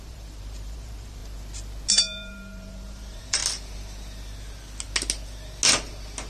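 Sharp clicks and knocks of small hard objects being handled and set down: a loud knock about two seconds in that rings briefly, lighter clicks after it, and a second loud click about five and a half seconds in.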